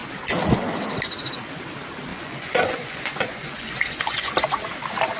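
Cookware handling at a small solid-fuel burner: three sharp clicks or knocks in the first three seconds, then a run of light scattered clinks and rattles near the end as rice is tipped from a bowl into a small pot.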